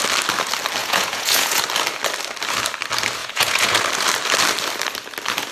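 Grey plastic poly mailer bag crinkling and rustling as it is torn open by hand, a dense run of crackles.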